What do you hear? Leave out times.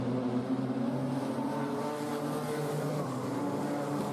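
A pack of wingless sprint cars racing on a dirt oval, their V8 engines rising and falling in pitch over and over as the drivers go on and off the throttle through the turns and down the straights.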